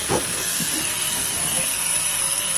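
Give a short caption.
Steam locomotive of a 15-inch-gauge railway hissing steam steadily.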